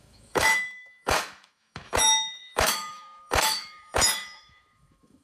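Six rimfire pistol shots, each about two-thirds of a second to a second apart. Five of them are followed by a steel target plate clanging and ringing briefly; the second shot brings no ring.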